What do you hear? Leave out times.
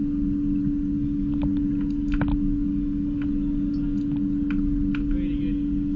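Swimming pool heard underwater: a steady low hum with one constant tone over a dull rumble, dotted with small irregular clicks and ticks from moving water.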